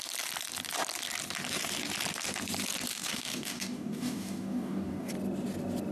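A trading-card pack's foil wrapper being torn open and crinkled by hand: dense crackling for about four seconds, then quieter rustling with a few soft clicks.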